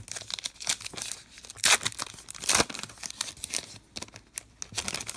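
A Topps Star Wars trading card pack wrapper being torn open and crinkled by hand: a run of sharp tearing and crackling noises, loudest about two and three seconds in.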